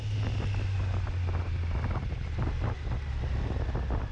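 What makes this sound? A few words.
motorcycle engine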